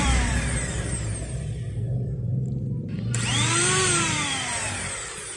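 Bull BL8954 hand angle grinder, fitted with a Makita 9500N-type armature, run briefly twice: its whine winds down just after the start, then spins up again about three seconds in and coasts down. This is a test run after the armature swap; the disc now turns counterclockwise, the correct way, with no sparking at the brushes.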